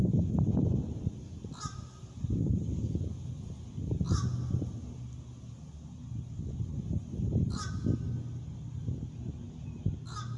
Sound effects > Animals
fish crow field recording bird caw
Strange bird noise from the Fish Crow.
bird, caw, birdsong